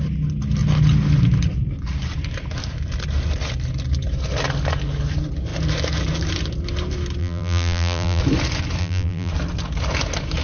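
Paper sandwich wrapper crinkling and rustling in the hands around a fried chicken sandwich, mixed with biting and chewing, in short irregular crackles.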